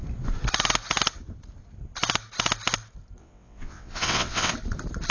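Airsoft rifle firing several short full-auto bursts, each a quick rattle of shots, the first about half a second in.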